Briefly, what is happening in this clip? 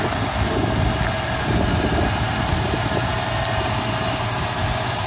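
1999 Chevrolet Silverado 1500's Vortec engine idling steadily, heard up close at the open engine bay, with the hiss of the fan and belts growing louder as the camera nears the engine.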